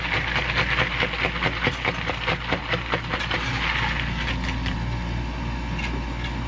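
Ice cubes clinking against each other and a plastic cup as a carbonated ade is stirred with a straw, over the hiss of fizzing soda. The clinking stops about four seconds in, leaving the fizz, and soda is poured over the ice near the end.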